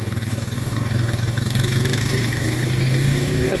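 A motor engine running as a steady low drone that swells and rises slightly in pitch in the middle, then eases off.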